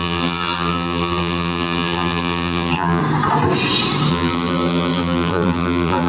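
Diesel engine of a Shantui crawler excavator running steadily as it digs in mud, with a few sharp knocks about halfway through.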